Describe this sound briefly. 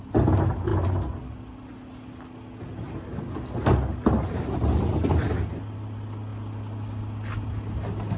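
Mack LR rear-loader garbage truck idling steadily, with sharp clanks from carts and hopper hardware.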